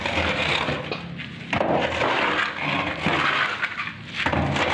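A long wooden plank raking broken concrete and rubble across the floor of an opened tomb niche, scraping and crunching in repeated strokes.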